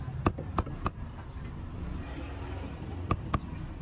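Cleaver chopping grilled pork on a wooden chopping board: four sharp knocks in quick succession in the first second, a pause, then two more knocks a little past three seconds, over a steady low background rumble.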